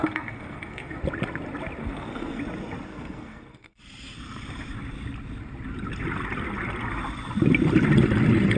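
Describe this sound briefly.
Scuba divers breathing through regulators underwater.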